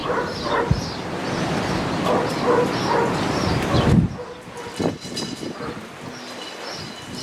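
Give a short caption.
Wind on the microphone with birds chirping over it in quick repeated notes.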